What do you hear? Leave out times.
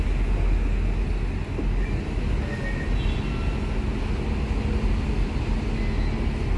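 Steady low rumble of heavy vehicle machinery with constant noise and a few brief, faint high squeaks.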